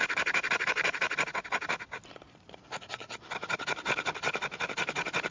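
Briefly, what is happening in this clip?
A knife blade scraping along a stick of resinous fatwood in rapid, regular strokes, rasping off fine dust and shavings for tinder.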